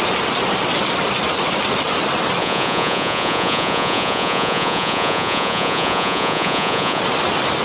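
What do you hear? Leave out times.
Steady rain falling, an even hiss of many small drops that holds at the same level throughout.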